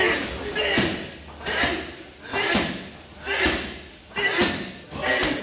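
Gloved Muay Thai strikes landing in a steady rhythm, about one a second. Each thud comes with a short grunting exhalation from the fighter.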